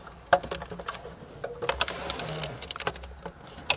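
Plastic clicks and light clatter of car wiring connectors being handled and plugged into the back of a head unit, with two sharper clicks about half a second in and near the end.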